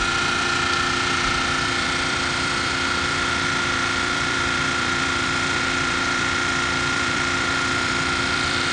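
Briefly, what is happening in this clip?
Hydraulic test stand running with a Kitagawa S1552 hydraulic rotating cylinder connected: a steady mechanical whine with several held tones over a low hum.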